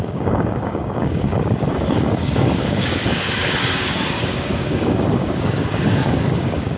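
Wind buffeting the microphone of a moving motorbike, a steady rumble with the bike's road and engine noise beneath it; a higher hiss swells and fades around the middle.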